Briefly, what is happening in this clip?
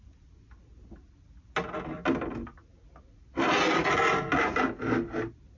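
A diecast model car on its plastic display stand is being turned and slid around on a wooden desktop, making rubbing, scraping noises.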